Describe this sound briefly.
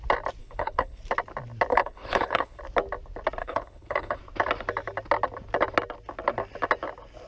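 Footsteps crunching and scuffing on dry leaf litter and dirt, an irregular run of crackly steps, over a steady low rumble on the microphone.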